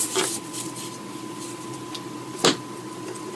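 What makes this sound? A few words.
paracord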